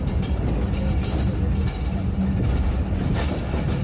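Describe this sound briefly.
Passenger train running along the track: a steady rumble with irregular clicks and knocks of the wheels passing over rail joints.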